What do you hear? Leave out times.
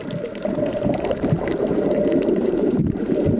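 Muffled underwater water noise picked up by a camera held below the surface: a continuous gurgling wash with several dull thumps.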